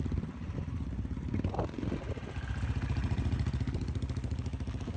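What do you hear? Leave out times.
Motorcycle engine running steadily under way, heard from the bike itself.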